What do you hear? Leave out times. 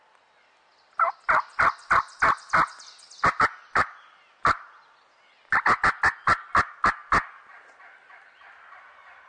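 Turkey yelping: four loud runs of about eight to ten evenly spaced yelps each, with softer calling in between.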